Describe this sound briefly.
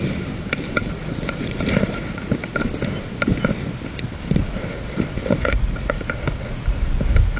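Footsteps crunching and swishing through dry, tall grass and brush, with irregular clicks and rustles.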